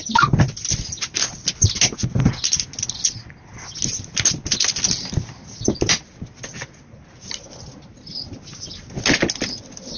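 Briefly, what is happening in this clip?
Irregular clicks and metallic clinks of hand tools and loose parts as screws are undone and a metal EGR pipe is taken off a Volvo 2.0-litre diesel engine.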